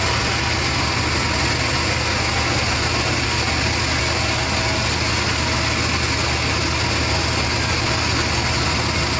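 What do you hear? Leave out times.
Large band sawmill running steadily while its blade saws through a trembesi (rain tree) hardwood log: a constant machine hum under a high hiss.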